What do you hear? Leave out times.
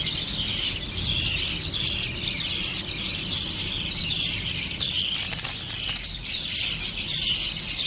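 Budgerigar chicks giving high-pitched begging calls, a rapid repeated raspy chirping that goes on without a break.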